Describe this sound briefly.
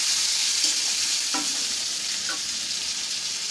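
Sliced onions sizzling steadily in hot mustard oil in a kadai, stirred with a spatula that scrapes and taps against the pan now and then.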